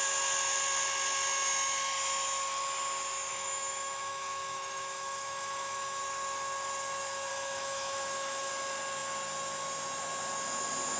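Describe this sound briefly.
EXI 450 SE electric RC helicopter hovering, its motor, gears and rotor giving a steady high-pitched whine made of several held tones.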